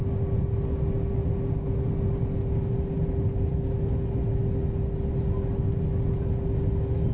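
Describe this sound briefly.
Passenger train running steadily along the line, heard from on board: a continuous low rumble with a constant hum held at one pitch.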